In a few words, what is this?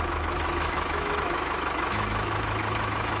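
tractor engine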